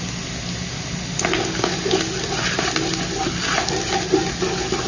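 Sofrito and browned ground beef sizzling as they fry in a large pot, now that the vegetables' water has cooked off. From about one and a half seconds in, a spoon stirs and scrapes through the mixture with scattered clicks.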